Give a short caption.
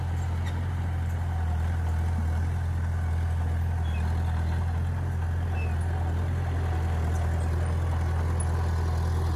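Heavy diesel engine of earthmoving machinery running steadily with a deep, even hum.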